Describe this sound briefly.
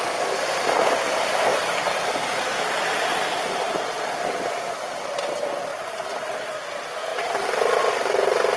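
Motorcycle engine running under way.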